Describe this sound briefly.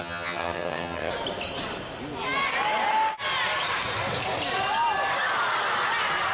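Basketball game sound on a hardwood court: the ball dribbling and sneakers squeaking in short rising-and-falling chirps, with players and spectators calling out.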